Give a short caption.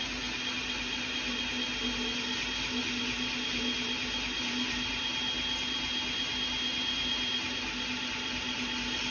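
Brodbeck belt grinder running steadily with a Gator A45 abrasive belt while the heel and choil of a san mai chef knife, wrought iron over a CruForgeV core, are lightly ground against it to blend them.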